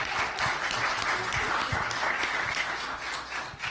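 Congregation applauding, many hands clapping at once; the applause dies away just before the end.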